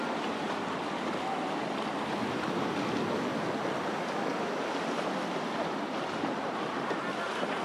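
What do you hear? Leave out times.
Small waves breaking and washing up a sandy beach at the water's edge, a steady wash of surf.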